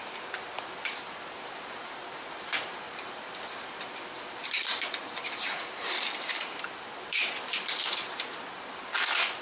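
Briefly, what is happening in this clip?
Thin plastic packaging bags crinkling and rustling as a lantern and its parts are unwrapped from a cardboard tube, with scattered light clicks and taps of items set down on a table. The crinkling comes in irregular bursts.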